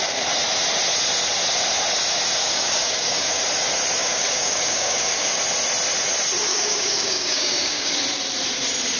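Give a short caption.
Tiernay gas turbine running with a high whine and a rushing jet noise.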